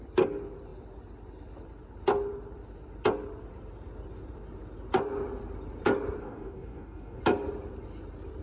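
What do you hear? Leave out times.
A hand hammer striking the metal outlet pipe fitting at the back of a vacuum truck's tank.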